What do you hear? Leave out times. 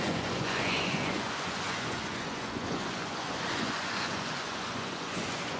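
Small lake waves washing against the shore, a steady rushing noise.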